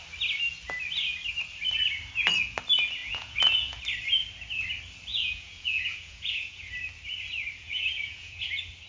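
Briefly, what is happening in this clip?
Birds chirping without a break, a busy run of short high chirps.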